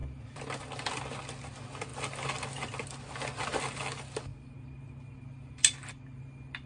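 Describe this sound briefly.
Mini marshmallows poured from a foil-lined pouch into a ceramic bowl.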